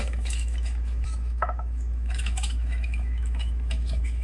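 Scattered light clicks and knocks of a speaker crossover board and its wired parts being handled and lifted out of the cabinet, over a steady low hum.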